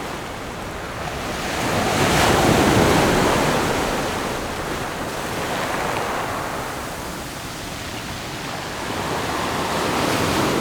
Waves and tides, Small beach
Zoom H6 + Rode NT4